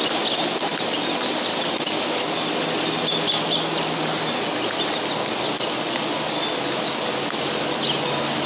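Guinea pigs grazing, faintly cropping and chewing grass, with a few sharp clicks over a steady hiss.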